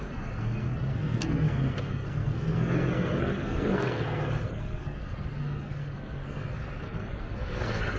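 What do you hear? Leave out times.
Road traffic.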